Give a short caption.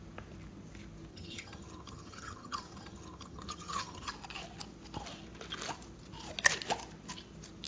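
Store-bought slime being handled by hand with close, crunchy crackles and sticky clicks.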